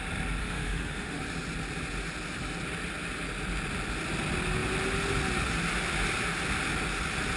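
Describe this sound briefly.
Ski-Doo 1200 4-TEC snowmobile's four-stroke three-cylinder engine running under way at speed, heard through heavy wind rush on a helmet-mounted camera.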